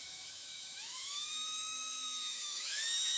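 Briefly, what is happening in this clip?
Cordless drill driving a screw into a board.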